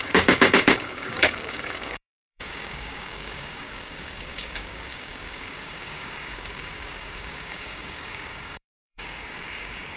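A wooden spoon knocks against an aluminium pot about six times in quick succession, then food sizzles with a steady hiss. The hiss is broken twice by short dropouts.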